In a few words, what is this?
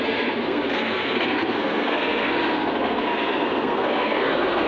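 freight train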